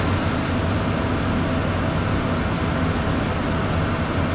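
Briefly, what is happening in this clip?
Steady cockpit noise of a Beechcraft Premier 1A light jet climbing: an even rush of airflow and engine hum from its twin Williams FJ44 turbofans, with a faint steady tone running through it.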